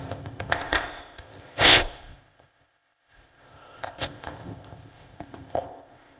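Wooden clamp parts and hand tools being handled on a workbench: a few short knocks and clatters, the loudest about one and a half seconds in, then a pause and some lighter knocks.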